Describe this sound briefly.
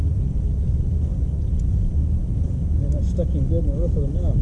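Steady low rumble of wind buffeting the camera's microphone on an open boat deck.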